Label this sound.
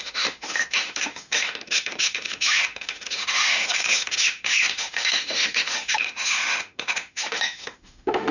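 woodworking tools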